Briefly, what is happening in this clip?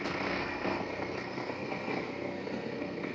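A steady engine hum, the pitch holding level, over a haze of outdoor noise.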